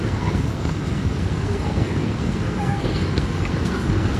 仁愛公園, Yonghe Dist., New Taipei City - Children
Children, In Park
Sony Hi-MD MZ-RH1 +Sony ECM-MS907